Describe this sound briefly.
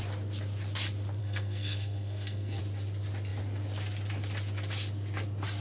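A steady low hum with scattered small clicks and knocks of handling.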